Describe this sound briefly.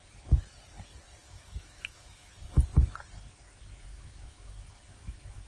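Computer mouse clicks, soft and dull, about five of them, two coming as quick pairs.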